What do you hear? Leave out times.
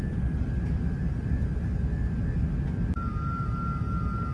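Airbus A380 cabin during the takeoff roll.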